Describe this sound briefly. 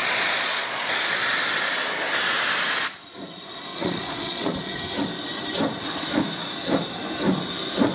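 Single-chimney BR Standard 9F 2-10-0 steam locomotive hissing hard as steam blows from its cylinder drain cocks, louder in spurts.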